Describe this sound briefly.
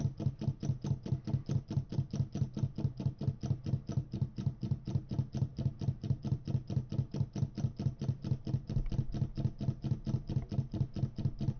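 3D-printed PLA single-cylinder solenoid engine running, its solenoid and switch clicking rapidly and evenly with every stroke.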